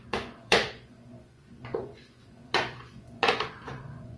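Plastic blender jar and pot being handled: about half a dozen sharp taps and knocks, unevenly spaced, three near the start and a few more about three seconds in, as garlic paste is worked out of the jar into the pot.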